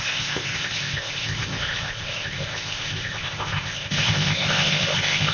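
Goat meat deep-frying in hot oil in an open pan, a steady sizzle that gets louder about four seconds in.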